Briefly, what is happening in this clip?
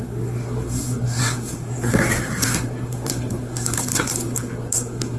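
Light clicks and crinkling from a shrink-wrapped cardboard product box being handled, scattered irregularly over a steady low hum.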